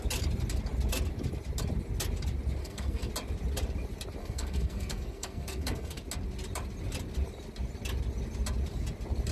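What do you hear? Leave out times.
Pickup truck driving over a rough dirt road, heard from its open cargo bed: a steady low engine and road rumble with frequent sharp knocks and rattles from the metal bed.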